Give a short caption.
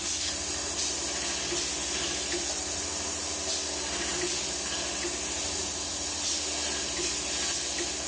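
Vibratory bowl feeder running: a steady mechanical hum under a constant hiss, with flat gaskets rattling and sliding along the stainless track and scattered light clicks as parts are moved along and dropped off.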